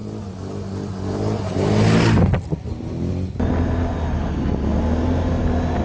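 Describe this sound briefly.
Can-Am Outlander ATV engine running along a trail, its pitch rising and falling as the throttle changes.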